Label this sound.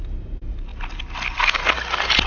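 toy car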